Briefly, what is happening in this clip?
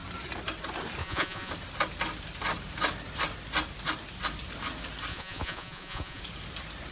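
Short metallic clicks and taps of hand work on fittings in a bus engine compartment.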